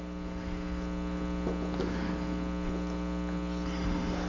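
Steady electrical hum, with the faint scrape of a steel blade being rubbed back and forth on a sharpening stone.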